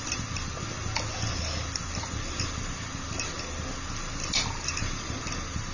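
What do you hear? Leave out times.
Steel spoon lightly clinking and scraping against a small glass bowl while thick batter is spooned over a skewered soya chaap stick.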